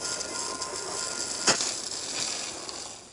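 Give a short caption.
Garden hose jet spraying onto a metal bandsaw frame: a steady hiss and splatter of water.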